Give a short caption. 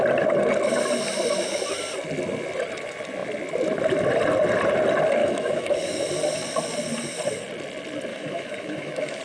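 Scuba diver breathing through a regulator underwater.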